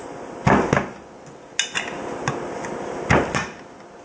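Tip of an Entrek Badger fixed-blade knife being punched into the lid of a metal food can, struck down with the palm: sharp knocks in two pairs, about half a second in and again about three seconds in, with lighter taps between.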